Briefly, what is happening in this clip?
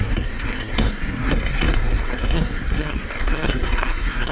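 Cannondale Scalpel full-suspension mountain bike riding down a dirt singletrack: a steady run of tyre noise and chain and frame rattle, with wind rumble on the microphone.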